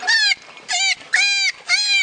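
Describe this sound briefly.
Scratching and rustling as a wounded rabbit is pulled by hand from a hole under a rock.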